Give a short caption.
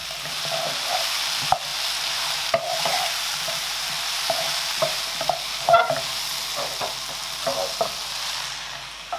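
Food sizzling in hot oil in a frying pan, stirred with a utensil that clicks against the pan now and then.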